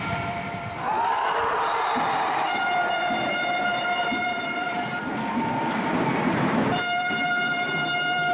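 Handheld horns blown by spectators in long, steady blasts one after another, over crowd noise.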